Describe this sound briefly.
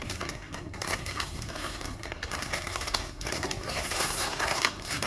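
Plastic snack packaging crinkling and crackling as hands work at opening it.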